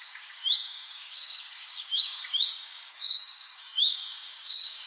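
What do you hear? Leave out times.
Birds chirping and singing.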